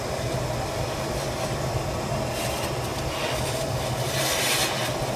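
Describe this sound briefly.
CNC milling tool cutting an aluminium plate: a steady machine hiss and hum, with several brief louder bursts of hissing cutting noise.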